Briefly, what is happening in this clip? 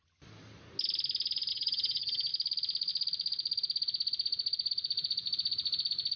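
Belalang kecek katydid calling.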